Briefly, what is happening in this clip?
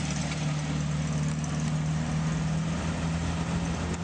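Classic American car engines running at low revs as the cars roll slowly past, one after another.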